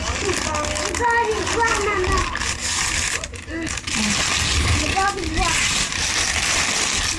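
Crinkling and rustling of a pink plastic-and-paper bag being handled and opened, loudest about five and a half to six and a half seconds in, over voices in the background.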